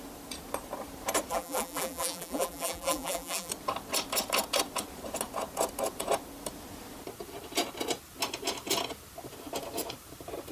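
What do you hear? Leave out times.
Small metal clicks and ticks of an L-shaped hex key turning socket-head cap screws into aluminium linear bearing blocks.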